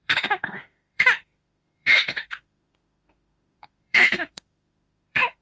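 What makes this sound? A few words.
human voice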